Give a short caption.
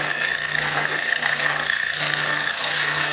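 Delta 15-inch scroll saw running, its reciprocating blade cutting circles out of a thin wooden board with a steady buzz.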